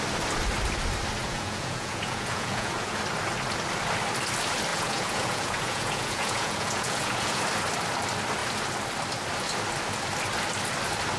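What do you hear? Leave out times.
Steady, heavy rain falling and pattering on surfaces, an even hiss of many drops.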